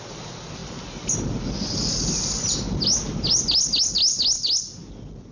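American goldfinch calling: a short high note, a brief buzzy note, then a quick run of about eight sharp, dipping chirps at roughly four a second, before the sound cuts off near the end.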